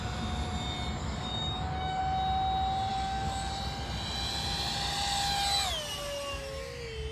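64 mm electric ducted fan of a Blitz RC Works F-16 foam model jet whining in flight: a steady high whine that climbs a little in pitch, then drops sharply about five and a half seconds in and wavers at a lower pitch.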